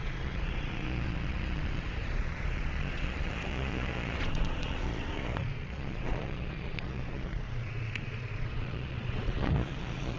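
Motorcycle engine running steadily while riding, with road and traffic noise on a wet road.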